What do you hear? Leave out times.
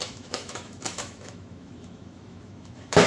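Plastic cling wrap crackling and snapping as it is stretched and pressed against the rim of a stainless steel bowl, in irregular clusters of sharp bursts.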